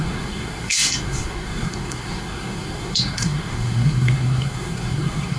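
Fingers sorting through wet raw beef pieces in a metal pan to pick out lemon seeds: quiet squelching, with two sharp clicks about a second in and about three seconds in, over a low steady hum.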